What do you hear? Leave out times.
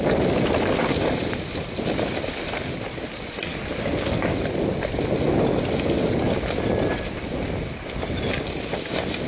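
Mountain bike running down a rough forest singletrack, with tyres rolling over dirt, roots and rocks. The bike rattles and knocks irregularly over the bumps, with a rushing noise that swells and fades with speed.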